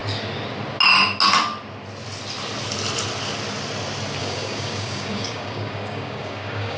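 Two sharp ringing clinks about a second in, an enamel mug knocking against the ceramic washbasin, then tap water running into the mug for about three seconds until the tap is shut. A steady low hum runs underneath.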